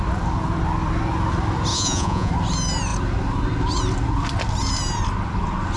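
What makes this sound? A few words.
cat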